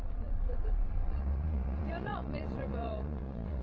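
Horse lorry's diesel engine droning steadily inside the cab while driving, with a voice heard briefly about halfway through.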